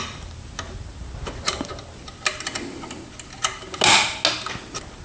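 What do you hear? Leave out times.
Exhaust springs being stretched with a hooked spring-puller and snapped onto the tabs of the exhaust pipe joints: scattered sharp metallic clicks and clinks, some ringing briefly.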